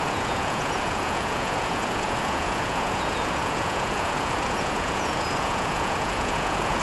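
Steady outdoor ambient hiss with a few faint, brief bird chirps scattered through it.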